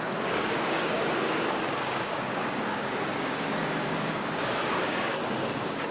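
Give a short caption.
Go-kart engines running at speed, a steady loud engine noise with no break.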